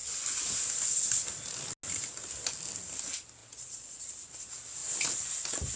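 Rustling and handling noise close to the microphone as a person shifts and reaches for things, with a soft thump near the end. The audio cuts out for a split second about two seconds in.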